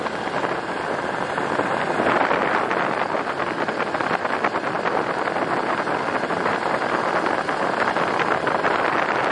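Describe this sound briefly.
Steady noise of a vehicle driving along a gravel road, its tyres on the gravel mixed with the engine, and wind buffeting the microphone.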